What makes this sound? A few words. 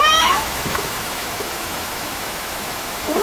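cat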